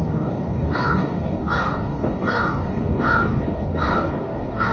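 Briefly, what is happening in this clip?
A crow cawing repeatedly.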